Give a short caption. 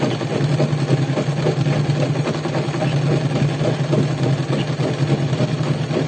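Sewing machine stitching continuously through fabric, a fast run of needle strokes over a steady hum.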